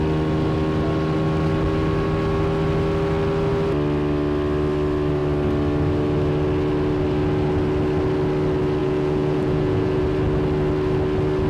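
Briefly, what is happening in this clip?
Motorboat's outboard engine running steadily at cruising speed.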